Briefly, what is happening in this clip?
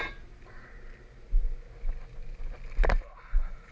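A woven plastic sack of wood being handled and rustled while the hopper is refilled, with two sharp knocks.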